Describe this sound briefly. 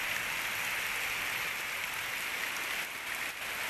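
Heavy rain pouring down and splashing on waterlogged ground and puddles, a dense steady hiss.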